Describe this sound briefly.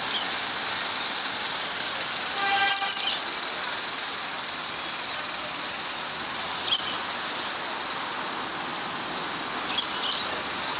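Outdoor park ambience: a steady high-pitched insect drone.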